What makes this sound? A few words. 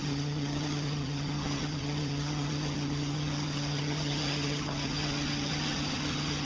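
jet ski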